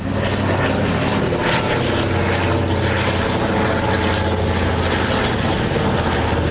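Douglas C-47 Skytrain's twin radial piston engines running steadily as the plane flies overhead, a low, even propeller hum.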